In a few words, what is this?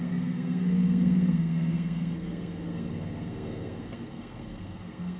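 hum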